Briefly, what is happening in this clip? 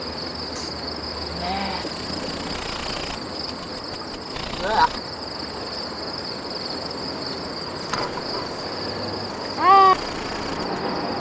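A steady high trill of insects in the grass, with a few short squealing whistles blown through cupped hands.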